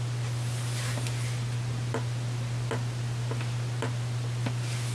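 A stylus tapping on a tablet touchscreen: a handful of short, sharp, irregularly spaced taps as figures are entered in a budget spreadsheet. A steady low hum runs underneath.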